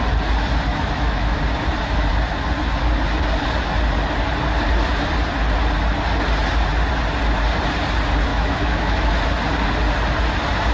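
Inflatable raft riding down the AquaDuck water coaster's enclosed acrylic tube: a steady rush of water with a deep rumble.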